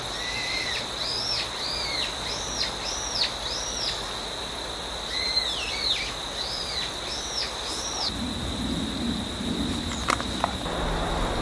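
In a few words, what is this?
bird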